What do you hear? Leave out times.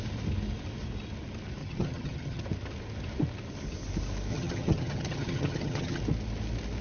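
Steady low rumble of car traffic on wet streets in the rain, with scattered ticks of raindrops.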